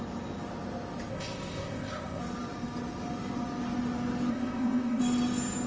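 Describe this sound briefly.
A diesel freight train passing a grade crossing.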